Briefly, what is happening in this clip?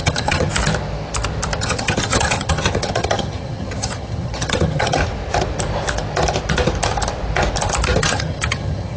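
Fast typing on an A4Tech Bloody B820R mechanical keyboard with clicky blue switches: a dense stream of key clicks with a few brief pauses.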